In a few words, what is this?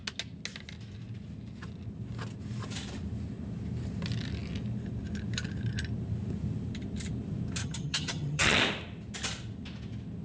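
rifle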